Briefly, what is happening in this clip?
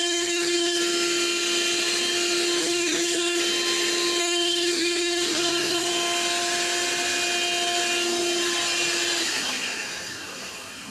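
Small bagless vacuum cleaner running with a steady whine.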